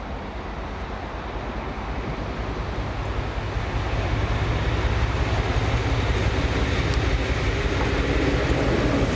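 Class 56 diesel locomotive's 16-cylinder engine running as it approaches and passes hauling a rail head treatment train, growing steadily louder. A hiss from the train's water jets blasting the rails rises with it as it draws near.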